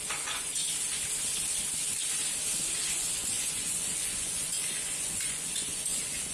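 Sliced onions sizzling in hot oil in a hammered metal kadhai, being lightly fried, while a spatula stirs them and scrapes and taps against the pan now and then.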